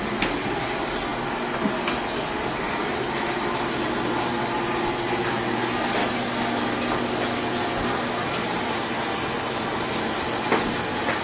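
Steady whooshing background noise indoors, with a few light clicks and knocks scattered through it, the clearest about six seconds in.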